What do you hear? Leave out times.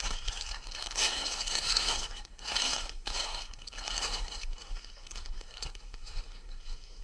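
Scraping and rustling as someone moves and handles things on a roof covered in ice and water shield membrane.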